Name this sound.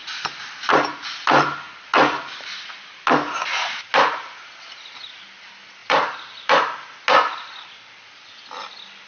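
knife chopping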